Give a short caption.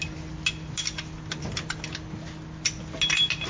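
Metal tools and brake parts clinking, tapping and scraping in irregular bursts, a few clinks ringing briefly, over a steady low hum.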